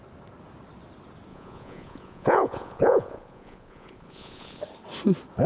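Bernese mountain dog barking: two sharp barks about half a second apart, then a brief rustle and two or three more barks near the end.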